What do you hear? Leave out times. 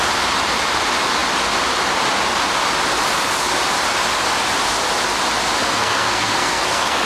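Steady, loud rushing noise with no distinct events, the constant roar of an outdoor street scene.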